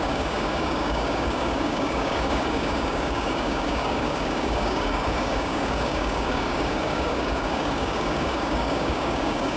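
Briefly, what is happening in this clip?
Steady low rumble of background machinery running without a break.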